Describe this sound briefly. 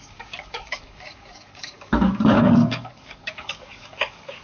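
Wire whisk beating pancake batter in a stainless steel bowl.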